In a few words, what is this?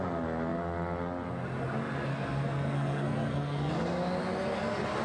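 race car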